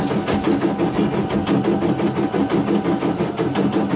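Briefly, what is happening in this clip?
CNY E900 computerized embroidery machine stitching a design, its needle running in a steady, rapid rhythm while the hoop carriage moves the fabric.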